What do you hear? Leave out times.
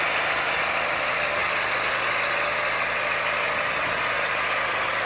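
Small petrol engine of a two-wheel walk-behind tractor running steadily while it drives a CAEB mini round baler gathering hay.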